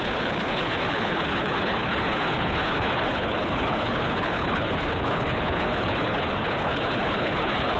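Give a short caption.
Loud, steady rush of air over the microphone of a camera riding on a radio-controlled model plane in flight, with no clear motor tone.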